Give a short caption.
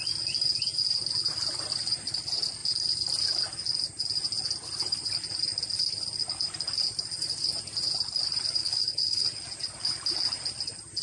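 Insects calling in a steady, high, shrill drone with a slight pulse, over a low steady hum.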